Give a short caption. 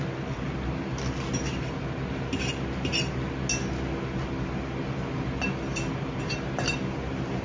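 Eating utensils clinking against dishware several times, short sharp clicks spread out over a steady low hum.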